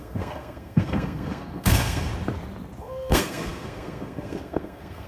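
Aerial fireworks bursting: two loud bangs about a second and a half apart, the first a little past one and a half seconds in with a trailing crackle. Lighter pops come before them.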